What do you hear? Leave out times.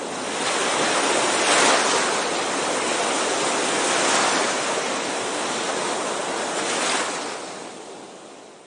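Sea surf.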